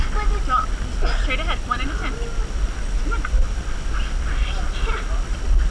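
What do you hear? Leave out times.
Indistinct voices of people talking at a distance, no clear words, over a steady low rumble on the microphone.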